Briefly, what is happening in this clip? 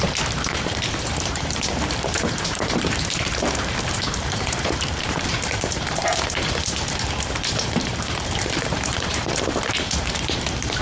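Water drops falling into a garden pond.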